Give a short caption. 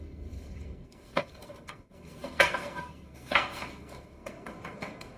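Lead-acid battery plates and separator sheets being stacked and knocked square on a metal tabletop.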